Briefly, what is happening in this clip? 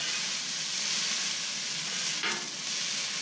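Fried rice with chicken and vegetables sizzling on a Blackstone flat-top griddle, with metal spatulas scraping and clacking against the steel plate at irregular intervals as the food is tossed.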